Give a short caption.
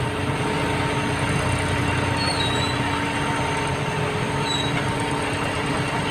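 Heavy diesel engine of a mobile hydraulic crane running steadily with a constant drone.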